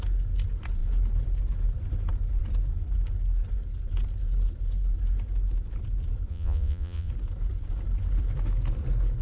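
Wind buffeting a bike-mounted camera's microphone while riding a bicycle on a gravel lane: a loud, steady low rumble, with faint scattered ticks of gravel under the tyres.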